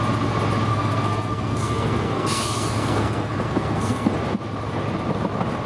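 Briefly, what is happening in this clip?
Class 67 diesel locomotive working a train, its EMD two-stroke V12 engine giving a steady low hum and a steady high whine over rolling wheel and rail noise. A few sharp clatters pass by along the way.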